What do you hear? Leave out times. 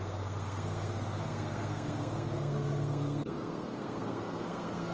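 Diesel engines of loaded Hino 500 dump trucks labouring up a hill, a steady low drone.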